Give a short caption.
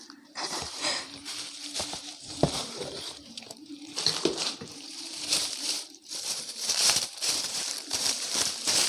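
Plastic wrapping and a cardboard box being handled as a parcel is unwrapped by hand.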